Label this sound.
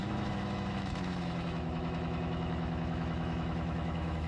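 car engine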